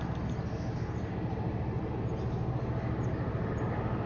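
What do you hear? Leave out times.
Steady low drone of a Hayabusa-class missile boat's gas turbines running at speed, heard from afar. Over it, a small bird gives about a dozen short, high, falling chirps.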